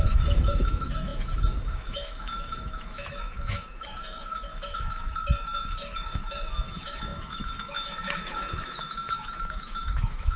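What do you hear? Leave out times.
Bells on a flock of goats and sheep ringing steadily.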